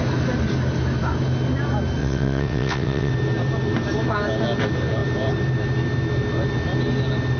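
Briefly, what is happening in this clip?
ATR 72-600's Pratt & Whitney PW127 turboprop engines and propellers running while the aircraft taxis, heard inside the cabin as a loud, steady low drone.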